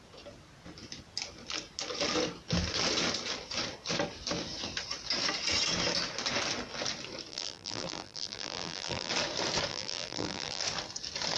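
Clear plastic bags holding plastic model-kit parts crinkling and rustling as they are handled, with many small crackles and clicks, starting about a second in and stopping near the end.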